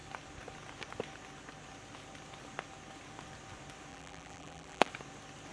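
Forest background with a faint steady hum and a scattering of short sharp ticks, the loudest a single click about five seconds in.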